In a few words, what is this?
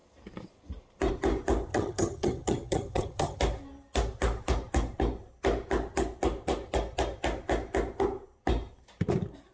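hammer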